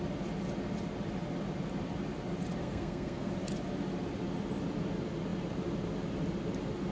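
Steady low hum of room background noise, like a fan or air-conditioning, with a few faint light clicks.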